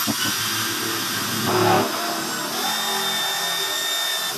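Corded electric drill boring a hole through the side of a plastic drum. The motor starts abruptly with a high whine, bites harder about two seconds in, and is let off at the end.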